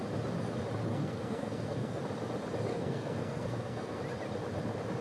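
Gondwana Express passenger train running along the track, heard from on board: a steady, even running noise of wheels and coaches with no single clack or horn standing out.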